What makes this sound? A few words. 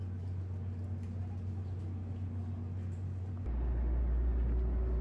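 train cabin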